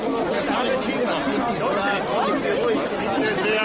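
Crowd chatter: several people talking at once in overlapping voices.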